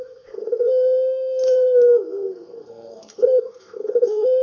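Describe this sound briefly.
Puter pelung dove, a long-voiced Barbary dove strain, cooing.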